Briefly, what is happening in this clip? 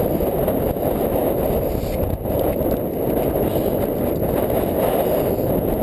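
Loud, steady, muffled rumbling rustle of a body-worn GoPro action camera moving through tussock grass, its housing rubbing against grass and clothing as the wearer walks.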